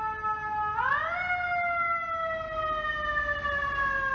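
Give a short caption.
FDNY ladder trucks' Federal Q2B mechanical siren winding up fast and slowly winding down, over and over.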